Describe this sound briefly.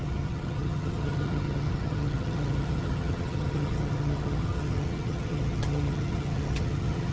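Helicopter running steadily: a constant heavy low drone with several steady whining tones above it, holding one pitch and level throughout.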